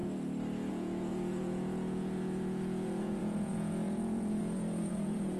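Diesel race truck doing a burnout: the engine is held at steady high revs while the rear tyres spin in smoke, a loud, unchanging note.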